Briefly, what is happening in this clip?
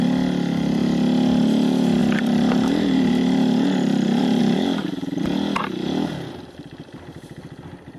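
Enduro dirt bike engine revving hard under load, its pitch rising and falling.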